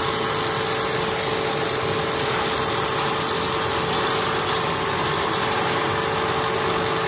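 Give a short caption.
1000mm stretch film extrusion line running: a loud, steady machine drone with a constant hum. The drone holds even throughout.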